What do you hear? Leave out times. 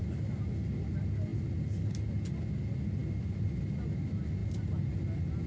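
Jet airliner cabin noise during the landing approach.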